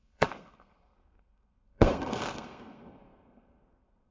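Two fireworks going off: a sharp bang about half a second in, then a louder bang about a second and a half later that trails off over nearly two seconds.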